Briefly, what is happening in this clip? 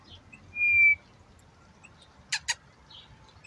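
Two soft whistled notes.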